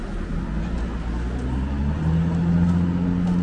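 A motor vehicle's engine running, rising a little in pitch and getting louder about a second in, then holding a steady tone.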